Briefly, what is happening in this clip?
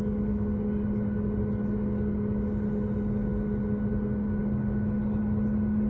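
Boeing 737-8 MAX's CFM LEAP-1B engines heard from the cabin beside the wing. They give a steady idle hum with a constant drone while taxiing.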